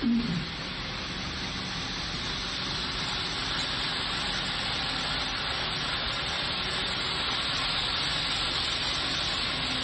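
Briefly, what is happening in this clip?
N scale Shinkansen 100 series model train running along elevated track: a steady hissing running noise of wheels and motor that swells and eases as the train passes.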